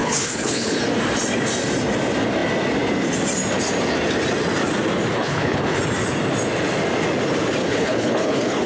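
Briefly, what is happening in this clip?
Double-stack intermodal container well cars rolling past at track speed: a steady rumble of steel wheels on rail.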